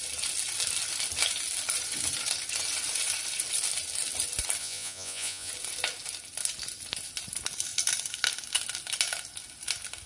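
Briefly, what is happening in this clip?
A tempering of mustard seeds, split dals, peanuts, curry leaves and green chillies sizzling and crackling in hot oil in a stainless steel pot, stirred with a silicone spatula.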